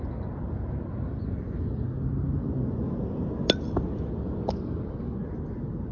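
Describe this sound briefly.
A steady low outdoor rumble with several sharp clinks at irregular intervals.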